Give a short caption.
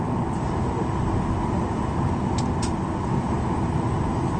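Steady low hum inside a stationary Boeing 737-800's cabin, from its air-conditioning, with a few faint clicks.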